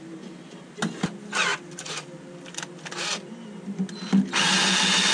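Cordless drill/driver running steadily for about a second and a half near the end, driving a socket cap screw into the mill spindle's bearing cover. Before it, a few short clicks and scrapes of the hex bit being fitted into the steel screw heads.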